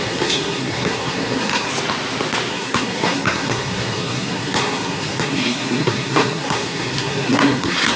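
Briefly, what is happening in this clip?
A basketball bouncing on an outdoor asphalt court.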